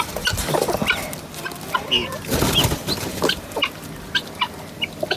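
Guinea fowl chirping: short, sharp peeps repeated roughly twice a second.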